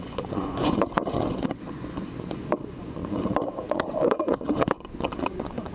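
Knocks, clatter and scraping of scuba gear as kitted-up divers shuffle through a dive boat's cabin, over a steady low rumble from the boat.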